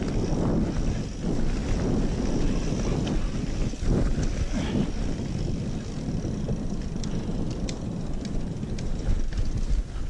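Wind rushing over the microphone of a mountain bike riding fast down a dirt trail, with tyre rumble. There is a scatter of sharp clicks and rattles from the bike, most of them near the end.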